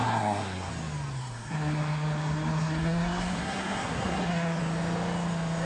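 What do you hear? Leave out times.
Pickup truck engines, a first-generation Toyota Tacoma's among them, labouring up a sandy off-road climb in low gear, the revs rising and falling with the throttle.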